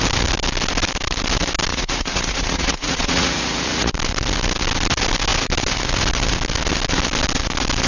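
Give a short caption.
Loud, steady buzzing hiss from a tiny whoop micro quadcopter's onboard FPV recording.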